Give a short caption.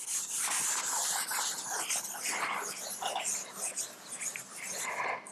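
Felt chalkboard eraser rubbing across a blackboard in repeated swishing strokes.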